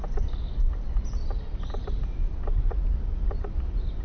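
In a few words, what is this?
songbird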